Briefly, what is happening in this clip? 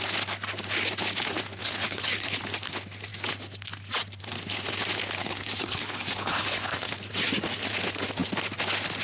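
Duct tape being pulled off the roll and wrapped around the joint between flexible aluminium foil ducting and a 150 mm inline fan spigot, with the foil duct crinkling under the hands.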